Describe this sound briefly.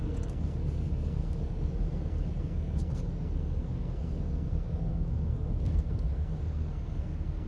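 Steady engine drone and tyre noise on a wet, slushy road, heard from inside the cab of a four-wheel-drive vehicle.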